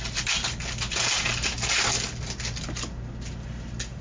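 Foil wrapper of a Panini Select basketball card pack being torn open and crinkled: a few sharp rips in the first two seconds, the loudest about one and a half seconds in, then quieter rustling that dies away.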